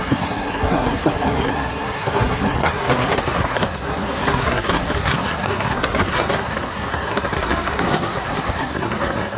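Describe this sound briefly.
Wind buffeting the microphone over the steady running noise of a moving train.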